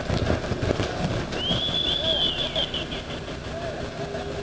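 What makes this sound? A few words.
bird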